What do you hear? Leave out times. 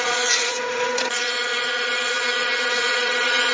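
Combination jointer–thickness planer running with a steady whine while its cutterhead planes rough recycled boards fed through it. The sound cuts off briefly several times.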